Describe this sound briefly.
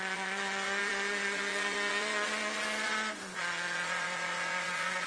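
Rally car engine heard from inside the cockpit at full stage pace. The pitch climbs steadily in each gear and drops sharply at each upshift.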